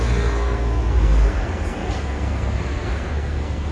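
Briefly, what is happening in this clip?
Road traffic on a city street: cars passing.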